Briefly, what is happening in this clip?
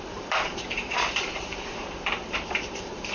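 Several sharp clinks and taps of dishes and cutlery on a table.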